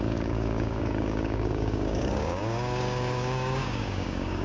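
Gas-powered pole saw engine running, revving up about two seconds in, holding high for over a second, then dropping back to a lower speed.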